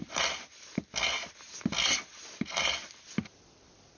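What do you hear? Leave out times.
A Mora knife driven into wood with a wooden baton.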